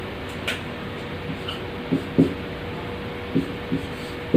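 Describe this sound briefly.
Marker writing on a whiteboard.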